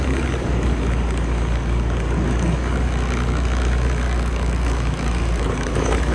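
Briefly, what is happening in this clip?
Motor scooter riding through city traffic.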